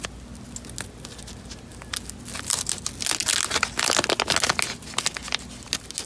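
Wax-paper wrapper of a 1981 Donruss trading card pack being torn open and crinkled by hand: faint ticks at first, then a run of loud crackly tearing bursts from about two and a half seconds in, and more near the end.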